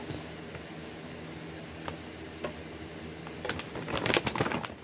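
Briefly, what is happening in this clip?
Items being handled and set down.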